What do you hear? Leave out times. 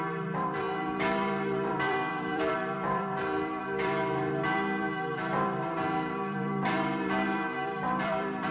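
Peal of three swinging bronze church bells tuned c′–e′–g′, heard up close inside the belfry.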